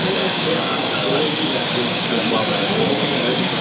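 Small indoor quadrotor's electric motors and propellers running, a steady hiss with a thin high whine, as it flies under hand-gesture control.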